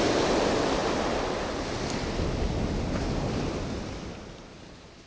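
Small surf breaking and washing up the sand close by, with wind buffeting the microphone; the sound fades out near the end.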